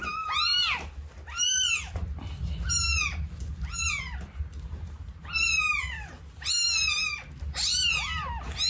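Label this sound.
kitten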